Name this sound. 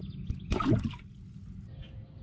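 water splash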